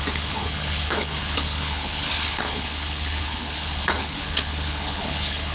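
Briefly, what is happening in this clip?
Chopped onions frying in oil in a pot, a steady sizzle, with about seven sharp, irregular clicks and knocks of kitchen utensils over it.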